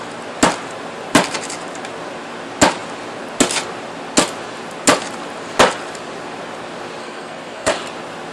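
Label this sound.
cleaver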